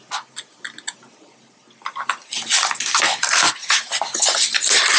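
Sheets of paper rustling and crackling as the pages of a stitched notebook are lifted and handled, starting about two seconds in after a few faint ticks.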